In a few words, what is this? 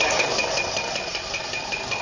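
toy motor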